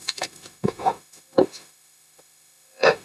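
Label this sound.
box handling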